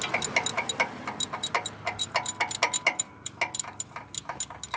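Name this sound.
ratchet wrench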